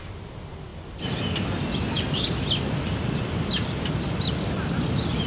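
Birds chirping outdoors: many short, high calls from several birds over a steady low background hum, which starts abruptly about a second in after a quieter stretch.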